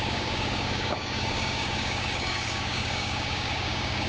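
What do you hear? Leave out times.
Diesel-driven band sawmill running steadily: the engine's even drone and the running band saw, with slabs of wadang timber being fed through the blade.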